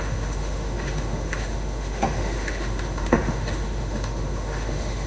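A pan of noodle soup simmering with small scattered pops, stirred with a wooden spoon that knocks lightly against the pan, twice a little louder in the middle.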